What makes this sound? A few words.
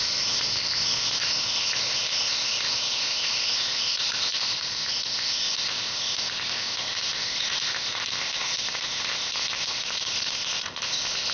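spray can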